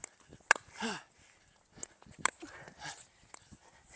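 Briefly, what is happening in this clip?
A pickleball rally.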